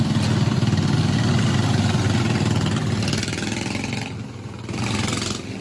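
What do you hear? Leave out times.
Engines of several dirt-track race cars running past in a group.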